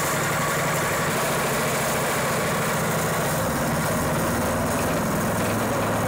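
Brand-new ZS170F Honda GX-clone single-cylinder four-stroke small engine running steadily on its first run after its first start.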